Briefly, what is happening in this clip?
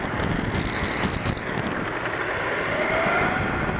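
Onboard sound of a 1/10-scale electric short course truck racing on tarmac. Its motor and drivetrain whine rises in pitch again and again as it accelerates, over a steady rush of wind and tyre noise.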